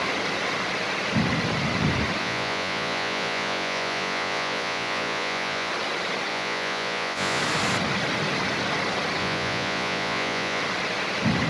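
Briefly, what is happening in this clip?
Heavy rain pouring steadily, a torrential downpour.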